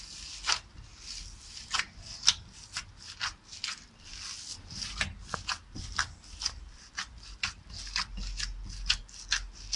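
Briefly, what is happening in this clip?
Gloved hands kneading seasoned mixed minced meat in a glass bowl.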